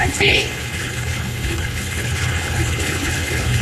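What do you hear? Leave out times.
A child's voice speaking in short bursts, several times, over a steady hiss and low hum.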